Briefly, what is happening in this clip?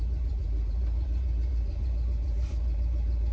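Classic Ford pickup truck's engine running at low speed, heard from inside the cab: a loud, steady, deep rumble while the truck is backed slowly into place.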